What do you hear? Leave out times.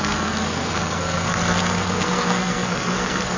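Steady engine and road noise of a car driving, picked up inside the cabin by a dashboard camera, with a low even hum throughout.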